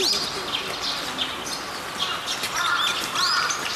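Small birds chirping: many short high calls throughout, becoming a denser run of quick twittering in the second half.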